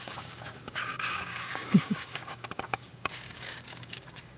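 Pages of a paperback picture book being turned and handled close to the microphone: paper rustling and light clicks, with a sharp tap at the very start.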